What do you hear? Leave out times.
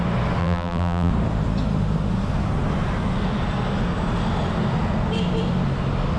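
Steady wind and road noise from a mountain bike rolling downhill on asphalt, heard through a GoPro's microphone, with motor traffic running alongside.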